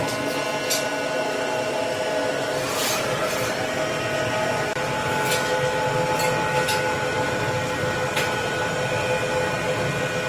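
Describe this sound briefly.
Electric overhead crane hoist running with a steady whine as it lifts a heavy timber slab on wire rope, with a few sharp metallic clicks.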